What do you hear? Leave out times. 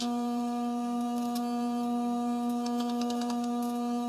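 Steady faint electrical hum, with a few scattered light clicks and clinks as a parting tool holder is lifted off a lathe's quick-change tool post and another tool is fitted.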